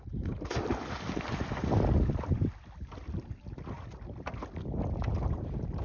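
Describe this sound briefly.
Lake water lapping and splashing at a rocky shoreline, with wind on the microphone.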